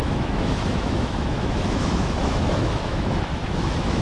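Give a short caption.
Steady wind buffeting a GoPro HERO11's microphone while skiing downhill: a dense, unbroken rumble with hiss above it.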